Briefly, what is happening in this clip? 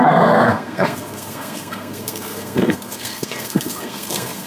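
A beagle and a basset hound play-fighting.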